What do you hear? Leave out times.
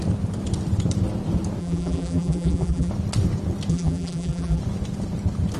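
Crackling fireplace: a steady low rumble of the fire with many small crackles and scattered sharp pops and snaps.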